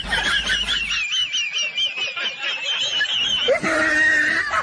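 Soundtrack of a short TikTok clip: a high warbling sound that wobbles up and down several times a second for about three seconds, then a lower voice-like sound near the end.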